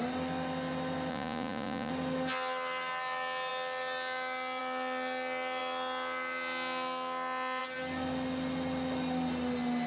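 DJ-30 jointer starting and spinning up to a steady whine. From about two seconds in, the cutterhead planes the face of a rough board for about five seconds, a louder, rougher cutting noise. Then it runs free again and begins to slow, falling in pitch, near the end.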